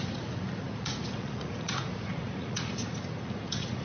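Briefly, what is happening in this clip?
Grapes being crushed in a metal pan with a hand masher to press out their juice: wet squishing.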